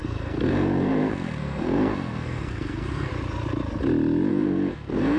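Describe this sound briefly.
A 2020 Yamaha YZ250FX's single-cylinder four-stroke engine riding off-road: the revs rise and fall over and over as the throttle is opened and shut, with brief drops off the throttle and a few short knocks.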